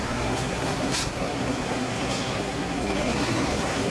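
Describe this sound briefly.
A steady low hum, with a few faint clicks and knocks and low, hushed voices.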